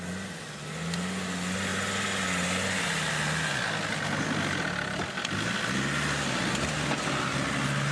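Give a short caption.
Land Rover Defender's engine revving up and down under load off-road, its pitch wavering.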